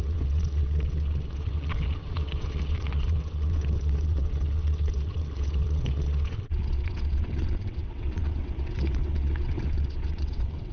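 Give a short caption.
Wind buffeting a moving camera's microphone: a loud, uneven low rumble, with a few faint clicks or knocks.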